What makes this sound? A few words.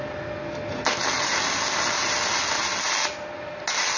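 welding arc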